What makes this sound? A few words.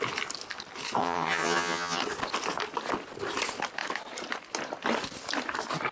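gravel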